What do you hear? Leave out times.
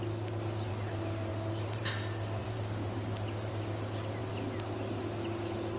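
Steady low hum.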